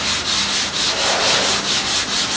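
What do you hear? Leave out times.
Steady background hiss with a faint low hum and no distinct events: the recording's room or equipment noise during a pause in the talk.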